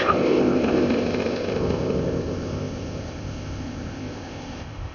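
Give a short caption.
Racing kart engines revving up and down as karts go round the corner, the engine note rising and falling in waves.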